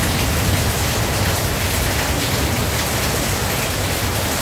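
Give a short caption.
Steady rain falling on a tin roof: a dense, even patter with single drops ticking through it.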